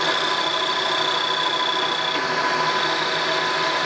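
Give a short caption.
Vertical milling machine running.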